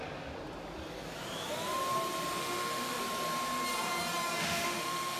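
Mobile dust extractor's motor spinning up about one and a half seconds in, then running with a steady whine.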